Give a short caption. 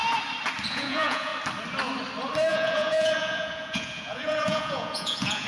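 Game sound of basketball in a large echoing gym: the ball bouncing on the court amid players' and spectators' shouts and calls.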